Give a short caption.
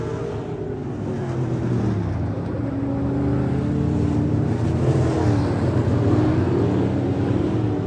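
Several dirt-track limited modified race cars running laps, their engines revving up and easing off as they pass, with several engines heard at once and the pitch rising and falling again and again.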